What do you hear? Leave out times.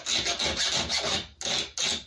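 A paper towel rubbing over an iron lock plate clamped in a vise, wiping off forge scale loosened by a vinegar soak. Short bursts of quick scrubbing strokes come first.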